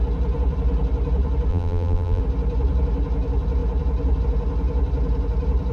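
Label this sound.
car starter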